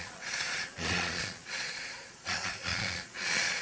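A man laughing breathily into a handheld microphone, in a series of short bursts without words.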